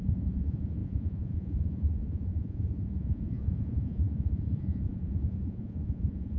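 Jet airliner cabin noise during the takeoff climb: a loud, steady low rumble of the engines and rushing air, heard from inside the cabin at a window seat.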